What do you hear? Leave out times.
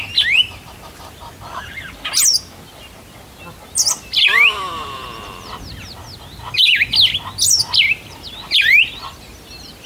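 A bird calling over and over.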